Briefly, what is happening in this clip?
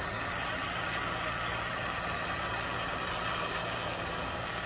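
Handheld blowtorch flame hissing steadily while it scorches the edges of carved wooden letters.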